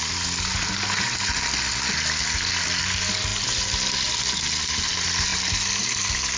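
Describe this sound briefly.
Cubed meat searing in a hot stainless steel pot on high heat with nothing added, sizzling steadily as it gives off its juices.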